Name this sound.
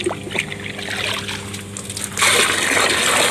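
pond water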